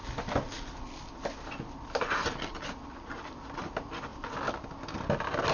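Hands handling a sealed trading-card box and its packaging: faint rustling and small clicks and taps, with two sharper knocks near the end.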